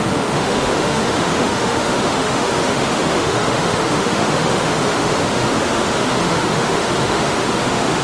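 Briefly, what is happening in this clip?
Heavy downpour from a supercell thunderstorm, a steady, loud rushing roar of precipitation hitting the road and meadow without letting up.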